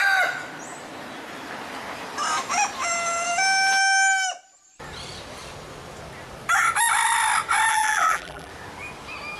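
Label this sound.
rooster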